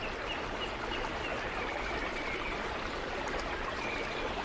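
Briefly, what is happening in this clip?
Shallow stream running over rocks.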